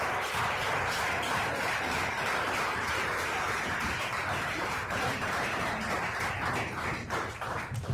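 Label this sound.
applause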